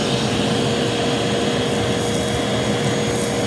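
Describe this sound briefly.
Hoover vacuum cleaner running steadily with a constant whine, its hose nozzle sucking debris up off the carpet.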